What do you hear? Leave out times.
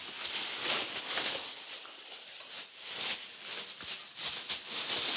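Foil balloons crinkling and rustling as a rottweiler paws and noses through them: a continuous crackly rustle with many sharp crackles.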